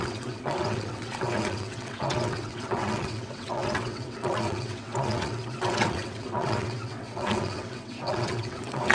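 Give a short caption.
GE top-loading washing machine agitating a load in water: the agitator churns the water in rhythmic sloshing surges over a steady motor hum.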